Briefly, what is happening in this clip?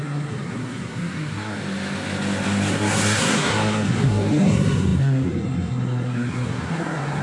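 Steady hiss of heavy rain on a wet street under a low engine hum.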